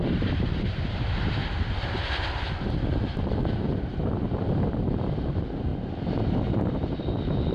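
Jet engines of an Airbus A330 airliner rolling out along the runway after landing: a steady jet rush, with an uneven low rumble beneath it.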